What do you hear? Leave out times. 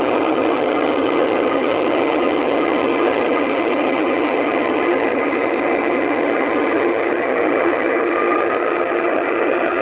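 O-scale model diesel locomotive sound systems playing steady diesel engine sounds as a model train runs.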